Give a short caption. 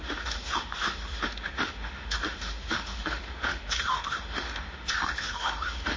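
Hard clear ice being chewed.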